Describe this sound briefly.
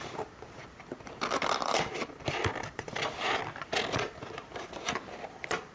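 Cardboard packaging being opened and handled: flaps and tabs scraping, rustling and clicking in an irregular run.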